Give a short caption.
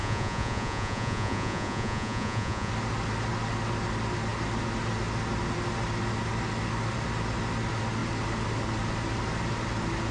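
Carbureted piston engine and propeller of a single-engine light airplane droning steadily in cruise flight, heard from inside the cockpit.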